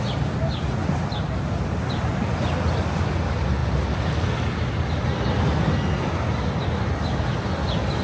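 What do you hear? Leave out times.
Steady outdoor ambience: a low rumble with an even hiss over it, and faint short high chirps now and then.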